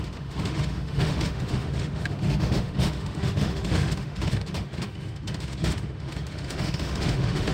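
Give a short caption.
Small car driving along a dirt road: its engine and the rumble of tyres on loose dirt, with scattered clicks of grit and gravel. Wind noise hits the microphone held outside the car.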